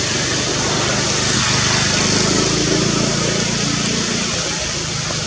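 A motor engine hums steadily over background noise, growing a little louder in the middle and easing off towards the end.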